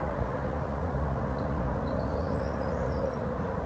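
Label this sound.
engine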